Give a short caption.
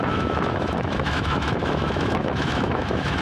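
Wind buffeting the microphone over the steady engine and road noise of a moving open-backed passenger vehicle.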